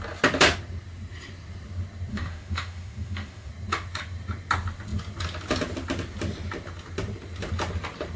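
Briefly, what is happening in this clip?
Irregular clicks and knocks of a Roomba's plastic housing being handled and its screws worked with a screwdriver.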